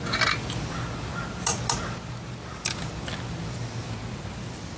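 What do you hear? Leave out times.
Steel and fibre clutch plates of a 1982 Honda GL500 clicking against each other and the clutch basket as the clutch pack is pulled out: a cluster of light clicks.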